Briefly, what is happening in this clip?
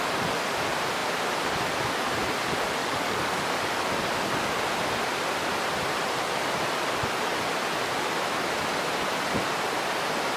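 Very heavy rain pouring down as a steady, even hiss, heard from inside a vehicle.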